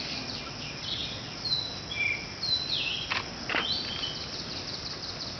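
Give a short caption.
Woodland ambience: a steady high insect buzz, with wild birds calling and chirping in scattered bursts.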